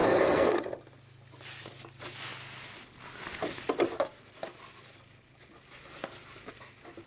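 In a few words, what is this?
sewing machine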